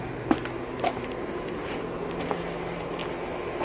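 Footsteps on a concrete patio, a few short sharp clicks about half a second and a second in, over a faint steady hum.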